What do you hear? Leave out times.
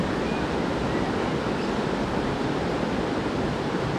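Shallow river current running a little high, flowing and rippling over stones: a steady rushing of water.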